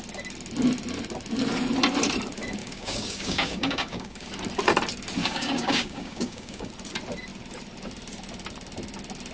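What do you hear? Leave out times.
Honda BF60 four-stroke outboard motor running at low speed with a steady hum.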